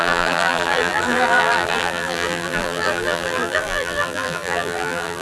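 Live audience laughing, loudest at the start and slowly dying away.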